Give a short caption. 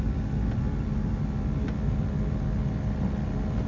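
Twin piston engines of a Piper PA-31 Navajo running at low power on the ground after landing, heard inside the cabin: a steady drone with a constant low hum and a few faint ticks.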